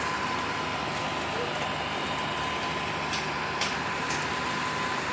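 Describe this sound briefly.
Steady construction-site machinery noise: a continuous hum and rumble.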